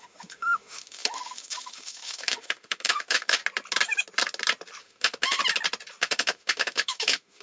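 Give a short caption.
Cleaver chopping white chocolate on a wooden chopping board: rapid sharp knocks of the blade on the wood.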